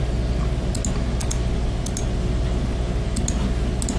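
Four computer mouse clicks, each a quick pair of sharp ticks, spread across the few seconds, over a low steady electrical hum.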